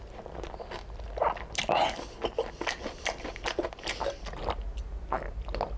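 Biting and chewing crispy lechon kawali (deep-fried pork belly): a run of sharp crunches, loudest about one and a half seconds in.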